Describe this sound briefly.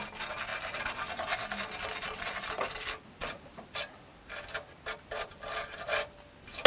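A small bristle brush scrubbing dust off a PS4 motherboard, faint.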